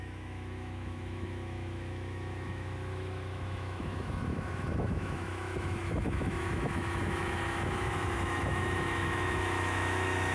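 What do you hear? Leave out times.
A generator's diesel engine runs steadily at constant speed, with wind buffeting the microphone.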